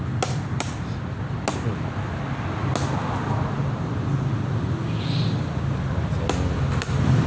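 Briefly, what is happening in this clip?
Wooden chess pieces clacking down on the board as moves are made quickly.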